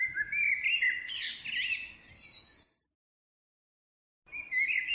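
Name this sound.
songbird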